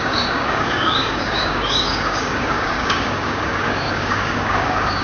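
Small bird chirping in short, high notes: a quick run of chirps at the start, two rising chirps about two seconds in, then scattered single notes. A steady low hum comes in about four seconds in.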